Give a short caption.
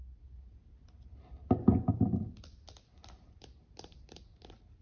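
Close-miked breaking and crumbling of a soft, moist cookie in the fingers. There are several crumbly, tearing breaks.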